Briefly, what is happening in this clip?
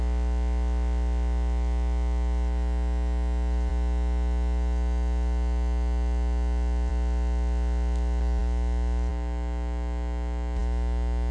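Steady electrical hum with a buzz of many evenly spaced overtones.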